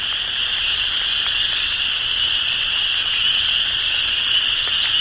Lunsford Corner, Lake Maumelle, Arkansas, USA - Middle of night frog & insect drone in Ouachita forest
Excerpt (1 am, March 19, 2020) from a 14 hour long recording made in this location using MikroUsi (Lom) mic pair attached to a tree (head-spaced) about 40 cm above ground, into a Sony A10 recorder (128 Gb micro-SD card) powered by an Anker power bank (USB connector). This is about a 10 minute period during a light rain, with cricket frogs, spring peepers (frogs), other frogs, crickets and other insects calling constantly. The entire forest is reverberating with these sounds in all directions, creating a blend of hundreds (or thousands) of sounds that drone on all evening and all night. When I was there setting up the recorder, the frogs where so (painfully) loud that I wore headphones as ear protection.
Pulaski County, Arkansas, United States of America, 19 March 2020, 01:05